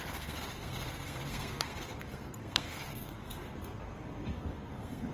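Light rustling as granola and its paper pouch are handled over a porcelain plate, with two small sharp clicks about one and a half and two and a half seconds in.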